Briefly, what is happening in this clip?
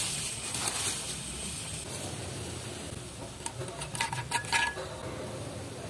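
A stainless steel insulated water bottle's screw lid being handled and unscrewed.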